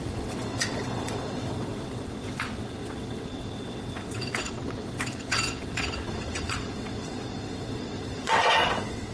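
Light metallic clicks and clinks of steel rocker arms being worked loose and lifted off a Cummins 5.9 24-valve cylinder head, with a louder metal clatter a little under eight and a half seconds in and another near the end.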